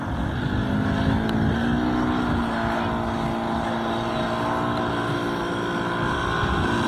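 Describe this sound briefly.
Radio-controlled aerobatic model airplane's engine running in flight.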